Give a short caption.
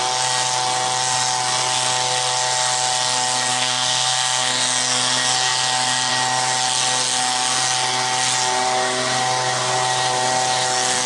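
Handheld leaf blower running steadily: an even drone over a loud rush of air.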